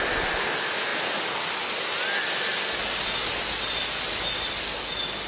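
Small stream flowing over a fallen branch, a steady hiss of rushing water. Faint short high chirps repeat from about three and a half seconds in.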